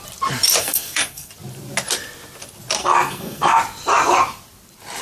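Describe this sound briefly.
Ratchet and socket working on the front sprocket nut of a Suzuki Bandit 600 as it is tightened: scattered metal clicks.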